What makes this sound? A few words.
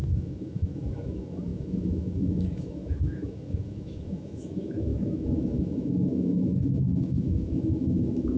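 film soundtrack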